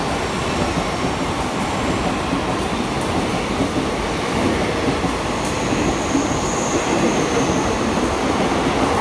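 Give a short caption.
Passenger express train hauled by a WAP-4 electric locomotive running past, a steady loud running noise of locomotive and coaches on the rails.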